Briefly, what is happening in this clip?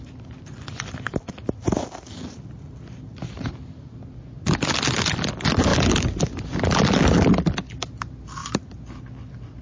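Plastic chip bag crinkling and crumpling as it is handled, in three long bouts with scattered sharp crackles between.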